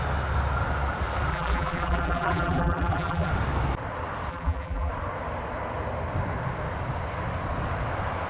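Steady rumble and tyre noise of motorway traffic, with a faint steady high tone over it. The sound changes abruptly about three and a half seconds in.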